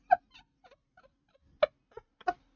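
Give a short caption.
A man and a woman laughing, held back: short breathy bursts of laughter scattered through.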